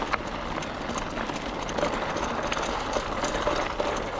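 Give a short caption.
Bicycle being ridden on a dirt trail.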